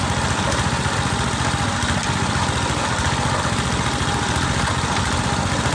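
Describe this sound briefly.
Small engine driving a mini baler, running steadily as it presses cedar shavings into bales, with a few faint clicks.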